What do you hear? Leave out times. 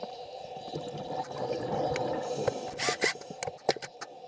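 Scuba diver's breathing heard underwater through a camera housing.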